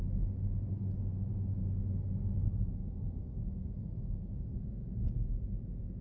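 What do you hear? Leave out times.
Moving vehicle.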